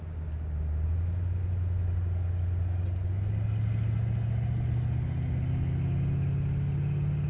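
Vehicle engine running as it drives along, its pitch rising slowly as it speeds up.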